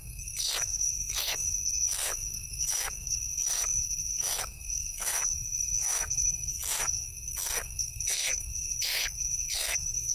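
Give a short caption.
Steady high-pitched insect trilling.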